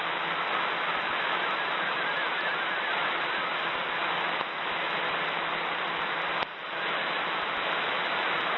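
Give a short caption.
Shortwave receiver audio of an MFSK32 digital-mode data transmission on 5850 kHz: a continuous warbling stream of data tones under heavy hiss and static.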